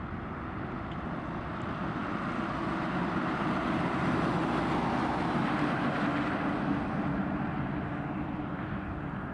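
Mercedes-Benz Sprinter ambulance driving past. Its engine and tyre noise swells to a peak about halfway through, then fades as it drives away.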